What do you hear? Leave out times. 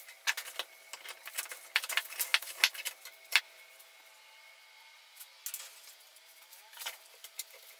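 One-handed quick-release bar clamps ratcheting tight in runs of quick clicks, with knocks and rattles from handling the glued-up log box and clamps in a bench vise.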